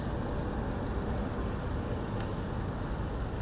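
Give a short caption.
Steady low rumble of airport apron noise: distant engines and vehicles running.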